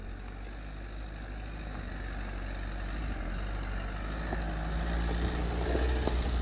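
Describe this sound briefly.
Dacia Duster's 1.5 dCi four-cylinder turbodiesel running as the SUV drives down a stony dirt track and passes close by, growing steadily louder.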